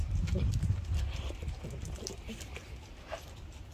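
Light scattered taps and clicks of small dogs' claws and footsteps on a wooden deck and concrete patio, over a low rumble that fades during the first couple of seconds.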